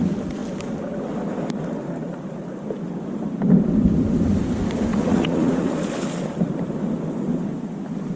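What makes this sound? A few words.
ocean waves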